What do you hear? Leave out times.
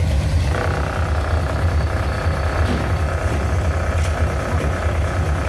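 Buick 455 V8 engine idling steadily.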